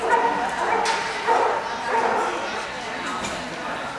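A dog barking several times in quick succession, amid voices.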